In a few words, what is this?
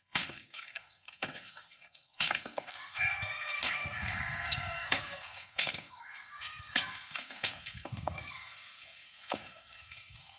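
machete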